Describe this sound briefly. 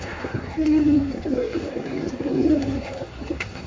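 Domestic pigeons cooing: repeated low, drawn-out, wavering coos.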